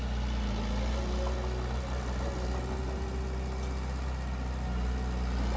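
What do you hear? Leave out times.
Heavy-equipment diesel engine running steadily.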